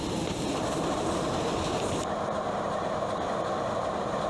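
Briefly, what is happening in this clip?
A diesel-hauled train running along the track, heard from the train with wheel clatter and rushing air.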